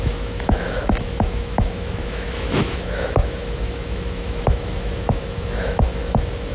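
Stylus tapping and clicking on an iPad's glass screen while handwriting, about ten sharp irregular ticks, over a faint steady hum.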